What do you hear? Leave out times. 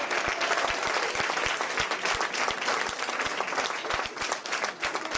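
Audience applauding.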